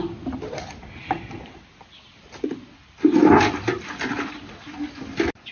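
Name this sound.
bucket water, broom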